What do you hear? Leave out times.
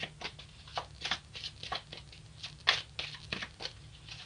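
Tarot cards being shuffled by hand: a quiet, irregular run of soft card slaps and rustles.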